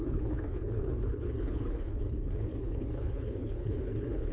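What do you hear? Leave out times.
Steady wind noise on the microphone of a handlebar-mounted camera on a moving road bike, mixed with the rumble of the tyres on asphalt.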